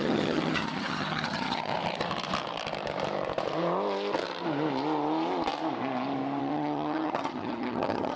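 Rally car passing at speed on a tarmac stage: loud engine and exhaust, the engine note dropping and rising through gear changes about halfway through as it comes through a junction, then holding steadier as it pulls away.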